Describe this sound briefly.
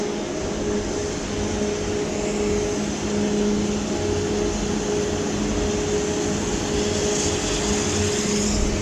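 A steady machine drone: a constant hum under a rushing hiss.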